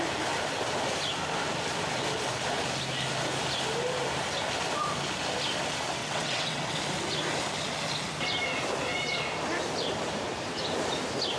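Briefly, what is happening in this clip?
Birds chirping in an aviary: short, high chirps repeat irregularly over a steady background hiss.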